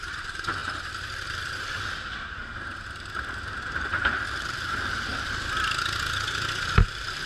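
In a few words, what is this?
motorcycle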